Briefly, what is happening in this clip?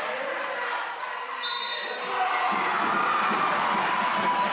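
Basketball game in a gym: the ball bouncing on the hardwood court.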